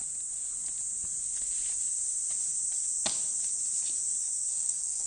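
Steady, high-pitched insect chorus, with one sharp knock about three seconds in.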